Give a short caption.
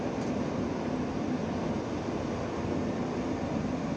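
Steady rushing cockpit noise of a Boeing 787 with its engines not yet started: air conditioning and the APU running, with a faint steady hum underneath.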